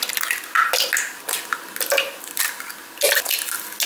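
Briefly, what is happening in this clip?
Raw eggs being cracked one after another and dropped into a clear plastic cup: sharp shell cracks with wet squishing plops between them, repeated several times.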